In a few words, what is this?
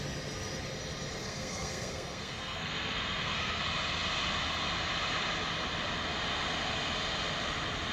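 jet airliner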